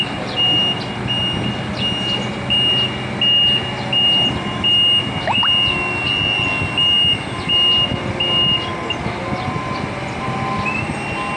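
Magni telehandler's reversing alarm beeping at a steady rate, a little under two beeps a second, over the machine's running engine. The beeping stops about nine seconds in, and fainter, lower beeps carry on.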